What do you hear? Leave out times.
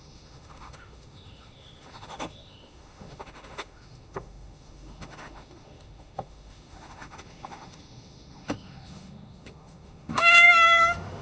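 A knife chops raw meat on a wooden cutting board in a few soft, scattered knocks.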